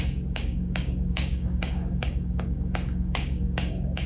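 A person snapping their fingers over and over in a steady rhythm, about two and a half snaps a second, over a faint low hum.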